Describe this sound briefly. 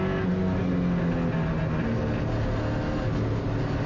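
MG B roadster's four-cylinder B-series race engine pulling hard under acceleration, heard from on board.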